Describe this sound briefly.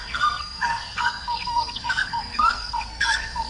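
Many birds calling together.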